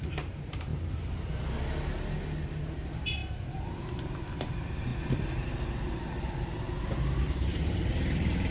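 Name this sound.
tapping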